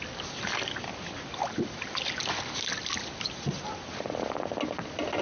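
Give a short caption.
Landing net being dipped and swished in shallow lake water: scattered light splashes and drips.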